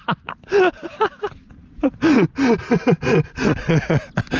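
A man laughing hard in short, repeated bursts that fall in pitch. There is a brief break about one and a half seconds in, then a longer run of laughter.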